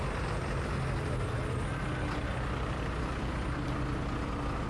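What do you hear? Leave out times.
Diesel engine of a fire-brigade truck, such as a MAN turntable ladder truck, idling steadily.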